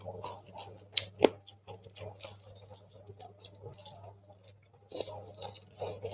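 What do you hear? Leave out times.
Close-up chewing of a deep-fried eggplant fritter (bakwan terong).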